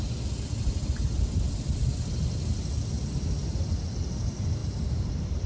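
Wind rumbling irregularly on the microphone, with a faint steady hiss above it.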